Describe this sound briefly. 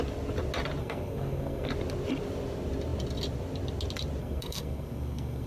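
About a dozen light, irregular clicks and small taps from a pair of metal-framed eyeglasses being handled and their arms unfolded, over a faint low room hum.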